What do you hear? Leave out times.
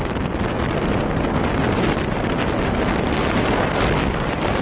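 Mercury Verado 400R outboard, a supercharged inline-six, accelerating hard.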